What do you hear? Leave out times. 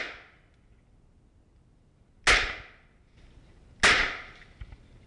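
Three very loud rifle shots fired at a wild boar crossing at a few metres.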